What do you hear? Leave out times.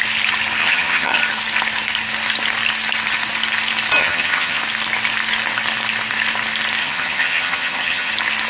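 Sliced potatoes sizzling and crackling in hot vegetable oil in a cast-iron skillet as they are tossed and turned, with a few light knocks.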